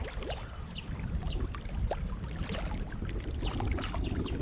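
Small splashes and water sloshing beside a kayak as a large redfish is held by the tail in the water to revive it before release, over a low steady rumble.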